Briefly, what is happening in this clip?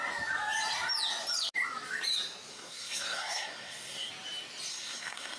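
Many caged birds calling together: short high chirps over a dense, rapid chatter of calls.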